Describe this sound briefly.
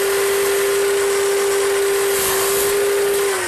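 Miter saw motor running with a steady high whine.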